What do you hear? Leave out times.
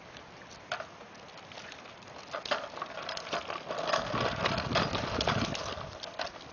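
Hard plastic wheels of a toddler's tricycle clicking and rattling as they roll over a concrete sidewalk, in irregular clicks.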